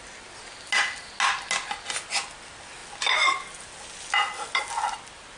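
Metal spatula scraping and clinking against a ceramic baking dish while cutting out and lifting a portion of baked cheese manicotti: a string of about ten short scrapes and clinks, some ringing briefly.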